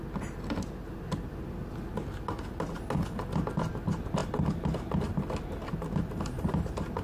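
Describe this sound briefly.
Small plastic clicks and knocks from a radio-control transmitter's hard plastic housing being handled and worked on with a precision screwdriver.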